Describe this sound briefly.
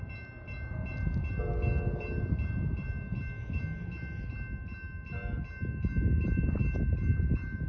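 Railroad crossing bells ringing steadily with rapid strikes while an approaching Amtrak train's horn sounds the grade-crossing signal: two long blasts, a short one.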